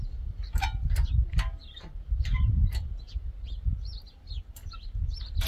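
Small birds chirping in many short, quick calls over a low, uneven rumble. There are a few sharp clicks, and a short burst of hiss comes near the end.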